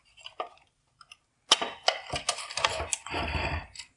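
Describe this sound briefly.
Flathead screwdriver prying at the plastic upper shroud of a Porsche Cayenne LED headlight: repeated sharp plastic clicks, scrapes and rattles as the clips are popped loose.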